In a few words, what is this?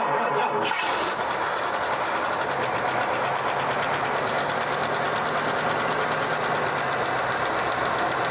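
car engine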